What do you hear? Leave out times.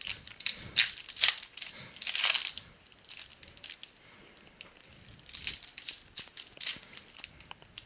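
Trading-card pack wrappers being torn open and crinkled, in scattered short crackles.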